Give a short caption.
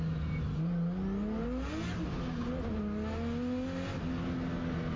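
Nissan S14 drift car's 2JZ straight-six heard from inside the cabin, revving up and dropping back again and again through gear changes and throttle lifts. Stretches of tyre squeal come in as the car slides sideways.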